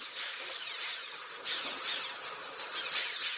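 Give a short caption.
Electric drill spinning a valve against its seat in a Yamaha Serow 225 cylinder head, lapping it in with grinding paste.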